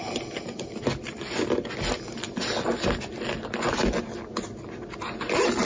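Zipper of a small fabric storage pouch being worked open, with light rustling and clicks of the fabric and zip pull being handled; a louder rasp of the zip running comes near the end.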